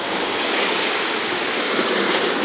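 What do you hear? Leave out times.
Sea waves washing over a rock ledge.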